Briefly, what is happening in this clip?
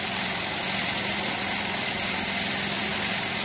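Gravity-feed air spray gun hissing steadily as it sprays clearcoat, over the even drone of a running motor.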